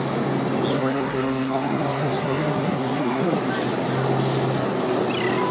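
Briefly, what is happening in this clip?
A watercraft engine running steadily as a low hum that swells and fades, over a steady hiss.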